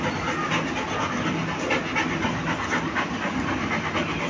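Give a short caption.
A dog panting close to the microphone in quick, uneven breaths.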